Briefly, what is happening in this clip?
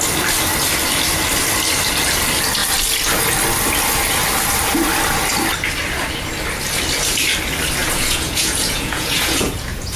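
A bathroom tap runs water into a ceramic washbasin while rubber-gloved hands scrub and wipe the bowl.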